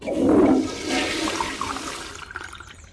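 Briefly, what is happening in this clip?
A steady motor-like hum that breaks off.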